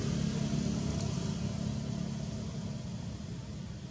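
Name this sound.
vehicle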